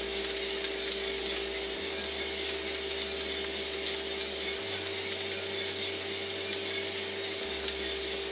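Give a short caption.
Small drum coffee roaster running with a steady hum from its drum motor and fan, scattered with sharp pops from the beans in first crack.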